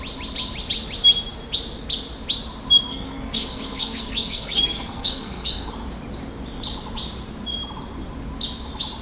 水上, Puli Township, Nantou County - Birds singing
Birds singing, Next to the woods